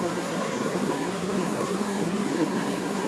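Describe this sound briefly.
Steady background hiss with a faint low hum, even throughout, with no distinct events.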